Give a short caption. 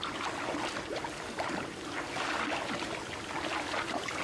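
Irregular rustling and light splashing as hands work through tall paddy grass and shallow water, a dense run of small crackles and splashes with no steady rhythm.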